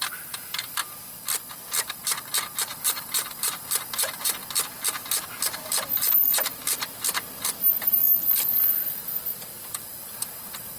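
A 1/4-inch ratchet clicking in a steady run, about three clicks a second, as it runs down a small 8 mm nut on a Civic Si alternator. The clicks thin out and stop near the end.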